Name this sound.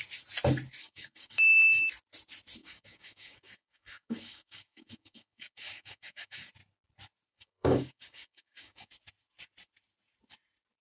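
metal parts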